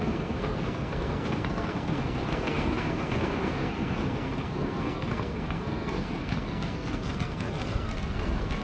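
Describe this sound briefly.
Steady street noise heard while walking along a pedestrian shopping street, with indistinct voices of passers-by.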